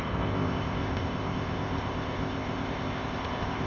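Diesel locomotives, EMD SD75I CN 5631 leading and GE C40-8M CN 2409 trailing, running as they pull a freight train, a steady low rumble.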